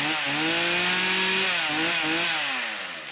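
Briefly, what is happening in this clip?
Zenoah Komatsu G3500 two-stroke chainsaw engine idling.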